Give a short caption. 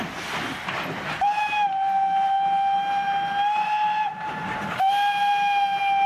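Steam locomotive whistles blowing three long blasts as the locomotives pass.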